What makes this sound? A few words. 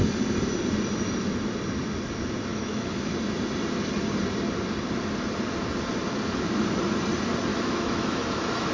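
train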